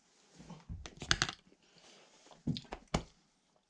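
Mouth and breathing noises of a man chewing and forcing down a raw king salmon eye, broken by a few short knocks and clicks about a second in and near three seconds.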